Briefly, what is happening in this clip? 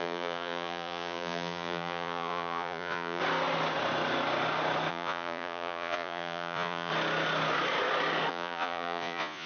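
Reciprocating saw cutting through the steel body shell of a Mazda Miata, its motor running hard with the blade rasping in the metal.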